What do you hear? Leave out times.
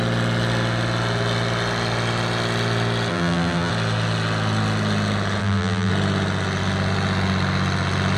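A John Deere diesel farm tractor's engine pulling hard under heavy load, its note held steady. A high whine rises slowly through the pull.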